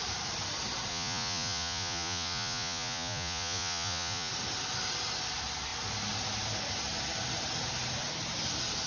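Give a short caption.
Compressed-air paint spray gun with a gravity-feed cup, hissing steadily as it sprays paint onto a car body.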